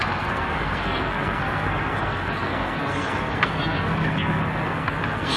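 Wood fire burning in a large CAGEDBIRD wood stove: a steady rush with a few sparse crackles. A bird calls faintly about three seconds in.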